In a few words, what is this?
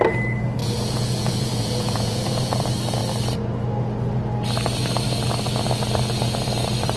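whipped cream dispenser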